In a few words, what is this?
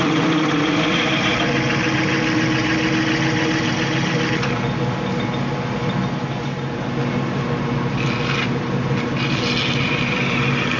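lathe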